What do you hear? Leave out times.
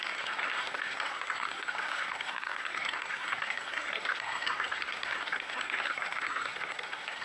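Shallow stream running and trickling over stones and mud, a steady even water sound.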